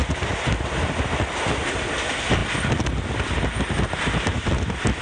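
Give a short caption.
Passenger train running along the track: a steady loud rumble with dense rapid clatter, and wind buffeting the microphone.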